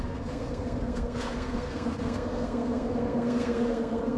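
A motorboat's engine droning steadily nearby, growing slightly louder, with wind rumbling on the microphone.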